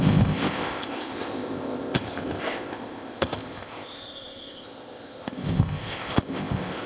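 Aerial firework shells bursting: five sharp bangs, the two loudest near the start and about two-thirds through, each followed by a low rumbling echo. A brief high whistle slides slightly downward midway.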